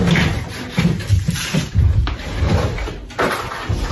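Sweet potatoes being set down by hand on a cardboard-lined wooden pantry shelf: soft knocks and rustling, the loudest knock near the end.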